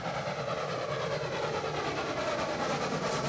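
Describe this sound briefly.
Saxon IK No. 54, a narrow-gauge steam locomotive, working under steam as it approaches.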